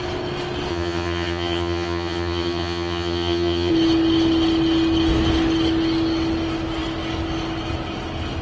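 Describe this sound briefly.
Coffed SR5 drum coffee roaster running.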